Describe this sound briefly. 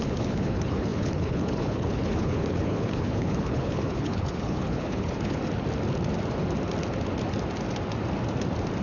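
A steady rushing noise with a low rumble and no clear tones, from an ambient meditation soundscape.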